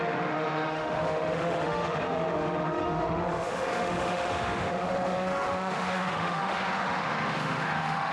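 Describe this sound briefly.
Several historic single-seater formula racing cars accelerating hard on the circuit, their engine notes overlapping. Each note climbs in pitch through a gear and drops back at the upshift, again and again as different cars pass.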